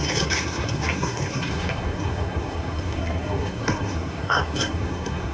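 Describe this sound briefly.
Curry pouring and dripping from a small stainless steel bowl onto rice in a steel plate, with small wet clicks and trickles.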